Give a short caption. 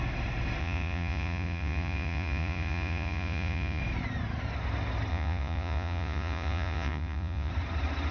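Honda ST1300 Pan European's V4 engine running under way in traffic, its pitch rising and falling as the bike slows and speeds up, over a steady rumble of road and wind noise.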